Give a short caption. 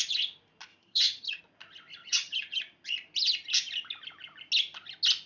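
Young male budgerigar chattering and warbling without pause, a fast stream of chirps, clicks and squeaky notes. This is a courtship warble directed at a cockatiel.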